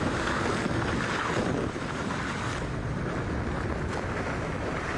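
Strong wind buffeting the microphone over the rush and slap of choppy water against a small trimaran beating upwind. The noise eases a little about two seconds in.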